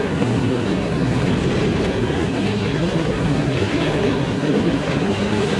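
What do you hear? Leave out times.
Freight cars of a long mixed freight train rolling past, wheels clattering over the rails in a steady rumble.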